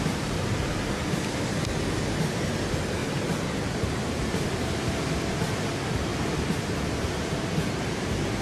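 Steady, loud rush of turbulent water churning through a dam's tailwater outflow.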